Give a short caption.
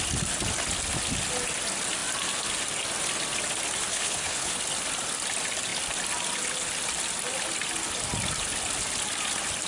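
Steady trickle of running water.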